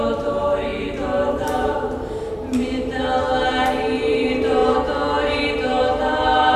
Lithuania, Kulionys post-folklore band Sen Svaja
post-folklore band Sen Svaja performing at the 30 m height astronomy tower